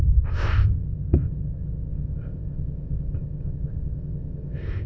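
A steady low rumble with a few short, breathy gasps over it: a sharp breath about half a second in, fainter ones after, and two more near the end.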